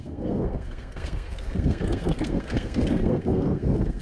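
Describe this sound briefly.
Downhill mountain bike ridden fast over a dirt forest trail: a rushing, surging rumble of air on the camera microphone and tyres on dirt, with the bike rattling and a few sharp knocks as it hits bumps.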